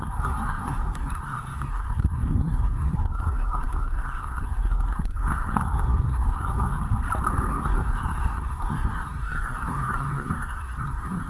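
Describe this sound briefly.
Muffled underwater noise from a camera in its waterproof housing moving through the water.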